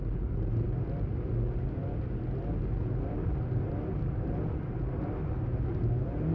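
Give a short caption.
Mazda MX-5 (Eunos Roadster) four-cylinder engine heard from inside the cabin while drifting, its revs rising and falling over and over as the throttle is worked.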